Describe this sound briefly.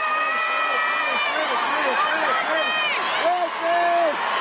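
Arena crowd cheering and screaming between songs, with fans close by shouting and squealing over the general din.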